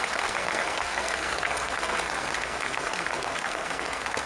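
A large crowd applauding: dense, steady clapping from many hands, easing off slightly near the end, with a few scattered voices among it.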